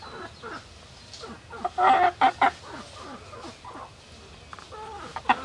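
Domestic hens clucking faintly, with a short run of louder calls about one and a half seconds in.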